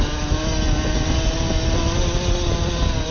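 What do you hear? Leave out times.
Small motorcycle engine heard from the rider's own bike.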